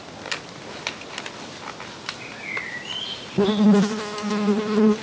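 A flying insect buzzing close by. It comes in suddenly about three and a half seconds in as a steady, low buzz that swells and fades as it moves.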